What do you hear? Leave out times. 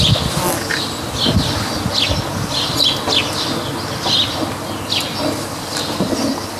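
Small birds chirping.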